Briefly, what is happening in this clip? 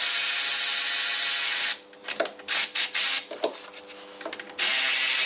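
Cordless battery ratchet running a bolt on the alternator belt setup.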